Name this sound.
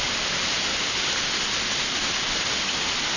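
badger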